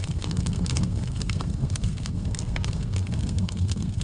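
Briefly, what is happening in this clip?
Wood fire crackling, with frequent sharp irregular pops over a steady low rumble.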